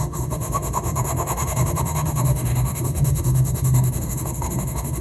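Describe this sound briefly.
Brown coloured pencil shading on sketchbook paper: a faint, steady scratching of the lead against the paper.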